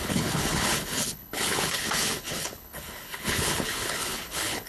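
Fabric rustling and scraping as soft bags and rain gear are pushed into a motorcycle's hard saddlebag, with a couple of sharp clicks a little after one and a half seconds in.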